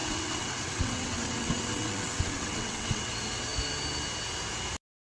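Handheld hair dryer running steadily at close range, a continuous blowing noise with small regular knocks about every two-thirds of a second. It cuts off suddenly about four and a half seconds in.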